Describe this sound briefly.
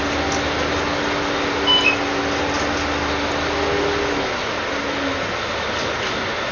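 Volvo Olympian double-decker bus heard from inside while under way: a steady diesel engine drone over road noise, with light rattles.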